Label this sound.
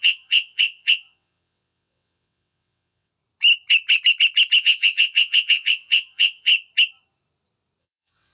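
bulbul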